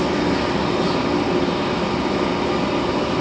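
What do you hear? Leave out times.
Steady drone of heavy machine-shop machinery, with vertical turning lathes running, steady hum tones and a few faint ticks over it.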